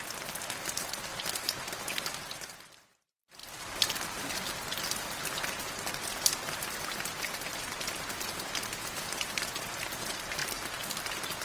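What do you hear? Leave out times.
Steady rain, an even hiss thick with small drop ticks.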